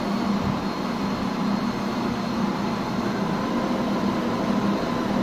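Electric countertop blender running steadily at one speed, blending a liquid pudding batter of condensed milk.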